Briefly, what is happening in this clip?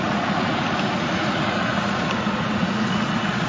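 Diesel engine of a Brandt road-rail truck running as it hauls work cars slowly along the rails.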